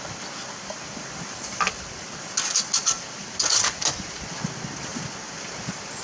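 Metal clicks of an FN 1950 Mauser-action carbine's bolt being worked by hand: a faint click about one and a half seconds in, then two quick clusters of sharp clicks around two and a half and three and a half seconds in.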